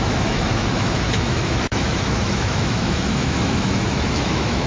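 Steady road and engine noise of a moving car, heard from inside the vehicle as on a dashcam, with a momentary dropout about two seconds in.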